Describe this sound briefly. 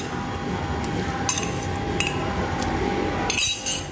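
A glass bottle of water being picked up and handled over the mixing bowl, giving a few light clinks and knocks.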